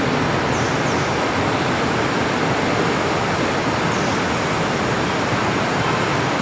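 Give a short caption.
A steady rushing noise, even and unchanging like running water or a fan.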